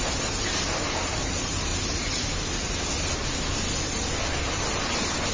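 Board duster rubbing across a chalk blackboard, a soft scratchy hiss in short repeated strokes as the board is wiped clean.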